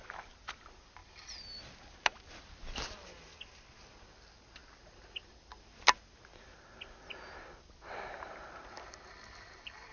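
Baitcasting reel being worked through a cast and retrieve: sharp clicks about two and six seconds in, the second the loudest, a short rush of noise about three seconds in, and a stretch of reel winding near the end. Short bird chirps come in between.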